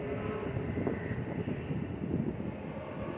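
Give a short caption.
Steady low rumble of city street noise.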